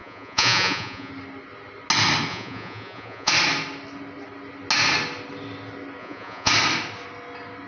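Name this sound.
hammer and chisel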